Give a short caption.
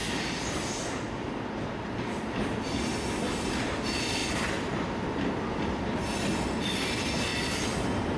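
EP20 electric locomotive rolling slowly along the platform track.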